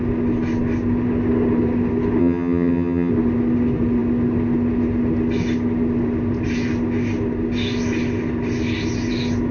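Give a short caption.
Steady low hum of a jacuzzi's pump motor running, with two spells of fabric rustling as laundry is pulled off the line.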